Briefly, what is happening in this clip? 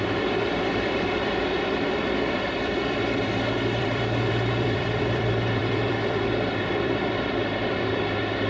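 Electric locomotive easing a passenger train up to the platform and stopping, its equipment giving a steady whine of many even tones over a low rumble.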